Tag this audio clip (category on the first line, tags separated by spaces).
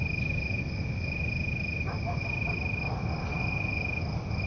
Soundscapes > Nature
Ambience Barking Crickets Dogs Farm Night Owl Portugal Rural Summer